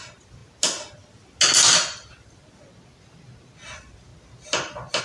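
Pencil drawing on paper along a plastic pattern ruler, in several short strokes, the loudest about two seconds in.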